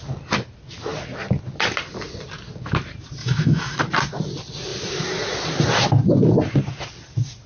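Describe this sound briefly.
Paper and the protective cover sheets of diamond-painting canvases being handled, rustling and crinkling in two longer spells, with many small clicks and taps in between.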